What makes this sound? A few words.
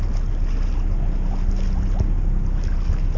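wind and water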